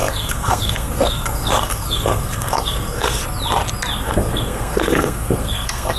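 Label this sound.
chicken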